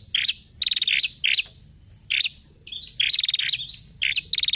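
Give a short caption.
A female prenjak (prinia) calling. It gives rapid bursts of two to six sharp, high chirps, with short pauses between the bursts.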